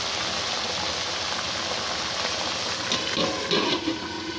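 Browned onions sizzling steadily in hot oil with a little water in a steel kadai. About three seconds in come several sharp metal clanks as a steel lid is set on the pan, and the sizzling goes on under it.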